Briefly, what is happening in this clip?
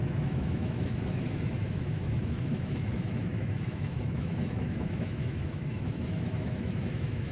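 Passenger train's carriages rolling past on the rails, a loud steady rumble of wheels on track.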